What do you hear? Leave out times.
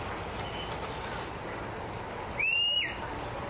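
Steady low rumble of a river boat's engine under water and wind noise.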